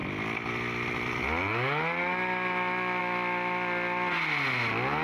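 Small 23cc Robin two-stroke brush-cutter engine running just after starting. About a second in it revs up to a steady high speed, then near the end it eases off briefly and picks up again.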